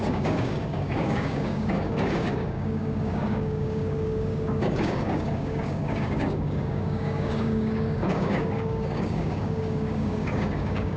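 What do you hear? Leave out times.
Amphibious excavator's diesel engine running steadily.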